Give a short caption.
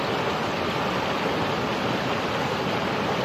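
Running water of a shallow stream, a steady rushing that holds an even level throughout.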